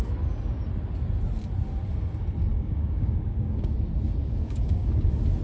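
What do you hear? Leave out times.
Car driving on a road.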